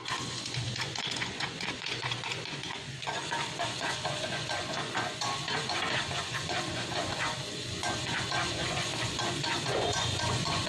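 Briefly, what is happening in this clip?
Minced garlic and chili sizzling and crackling in hot cooking oil in a wok while being stirred with chopsticks.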